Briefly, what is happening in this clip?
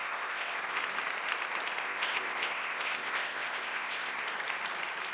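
Audience applauding.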